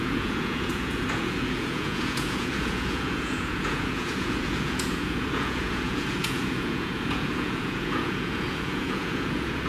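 Steady low rumbling background noise with a few faint light clicks scattered through it.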